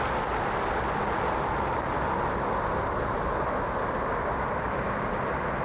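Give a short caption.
Steady rushing and splashing of a fountain's water jet falling into its basin.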